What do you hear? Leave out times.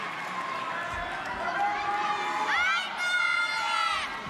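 Arena crowd cheering and calling out.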